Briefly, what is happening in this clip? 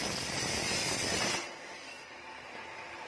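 Electric arc welding on a perforated steel exhaust filter tube.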